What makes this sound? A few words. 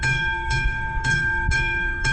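crossing bell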